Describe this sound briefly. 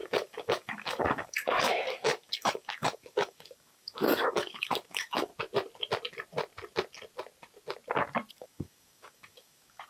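A person eating ramen noodles.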